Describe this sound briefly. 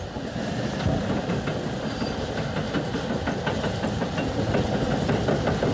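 Caterpillar D11R crawler dozer on the move, its Cat 3508B V8 diesel running under the rapid clanking clatter of its steel track chains.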